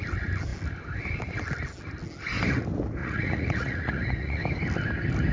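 Spinning fishing reel being cranked, its gears giving a wavering whir, over wind buffeting the microphone.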